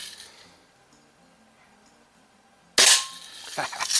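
Umarex Marlin lever-action BB gun fired once about two and a half seconds in: a single sharp crack with a brief ring. It is followed by a few quieter clicks as the lever is worked.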